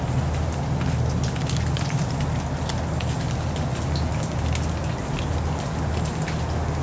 Porte-Joie, France - Soft rain
A soft rain is falling onto the trees, on the quiet Seine river bank.
September 2016